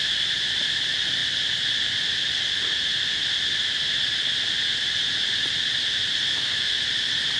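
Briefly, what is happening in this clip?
Steady chorus of insects: one unbroken high-pitched drone with a fainter, lower tone beneath it.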